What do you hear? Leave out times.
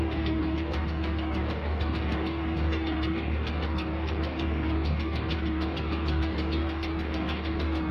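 New Holland 55-56 tractor's diesel engine running steadily, heard from inside the cab.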